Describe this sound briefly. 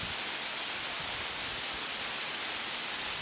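Waterfall cascading down a rock face into a shallow pool: a steady, loud, hissing rush of falling water.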